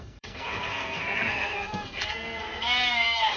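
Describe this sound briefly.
Sheep feeding at wooden troughs, with rustling and small knocks.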